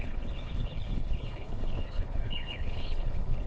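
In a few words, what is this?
wild turkey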